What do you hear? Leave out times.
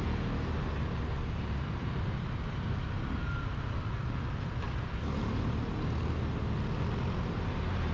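Motorcycle riding along: engine running under steady wind rush and road noise over the microphone.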